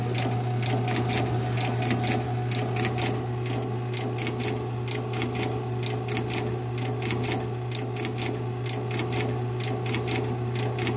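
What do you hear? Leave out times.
Automatic rhinestone-setting machine running: the vibratory bowl feeder hums steadily while the pick-and-place head clatters in rapid, even clicks. The machine is dropping the stones and throwing them back toward its rear instead of setting them.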